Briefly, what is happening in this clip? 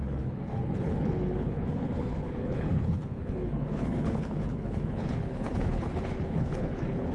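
Isuzu 2PG-LV290N3 city bus running, its four-cylinder diesel ticking over steadily.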